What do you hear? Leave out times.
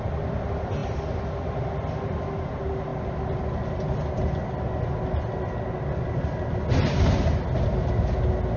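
Scania N94UD double-decker bus heard from inside the upper deck while under way.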